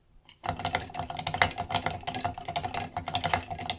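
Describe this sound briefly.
Steel kitchen knives rattled in a wooden knife block.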